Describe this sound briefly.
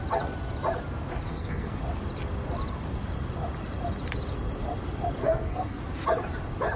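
Crickets chirping steadily in a rural outdoor soundscape, with many short animal calls repeated through most of it and a few sharp clicks.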